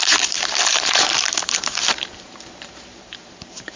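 Trading cards handled by gloved hands: dense rustling and crinkling for about two seconds, then only faint handling sounds.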